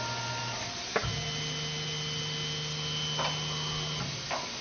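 Tormach PCNC 1100 mill spindle running through a tapping cycle with a spiral flute tap in steel: a steady motor whine that shifts higher with a click about a second in and drops back about four seconds in, with a few faint ticks.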